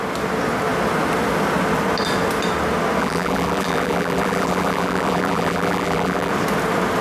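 Halved river prawns sizzling steadily over a charcoal grill as prawn tomalley is spooned onto them, with a few light clicks of a spoon against a bowl partway through.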